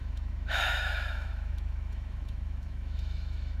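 A woman lets out one long, breathy sigh about a second in, over the steady low hum of a car's cabin.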